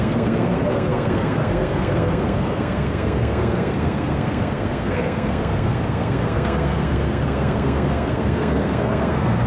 Rue de Béarn, Paris, France - AMB PARIS EVENING RUE DE BÉARN UNDER PORCH MS SCHOEPS MATRICED
This is a recording of the Rue de Béarn during evening under a porch which surrounded the famous 'Place des Vosges' located in the 3th district in Paris. I used Schoeps MS microphones (CMC5 - MK4 - MK8)